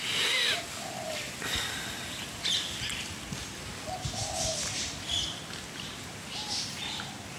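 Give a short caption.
Birds calling outdoors: scattered short chirps and calls over a steady background hiss.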